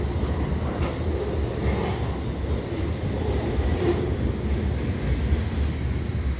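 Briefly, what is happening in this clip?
Train passing beneath a bridge: a steady, heavy rumble with a few faint clicks of the wheels on the rails.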